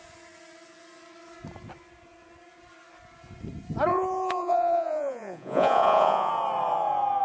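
A group of voices giving a loud, drawn-out call that rises briefly then slides down in pitch about halfway through, then calls again, fuller and held longer, near the end. Before the calls, a faint steady hum.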